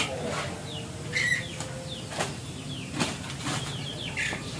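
Krupuk crackers frying in hot oil in a large wok, a steady sizzle with frequent small crackles. Small birds chirp briefly several times alongside.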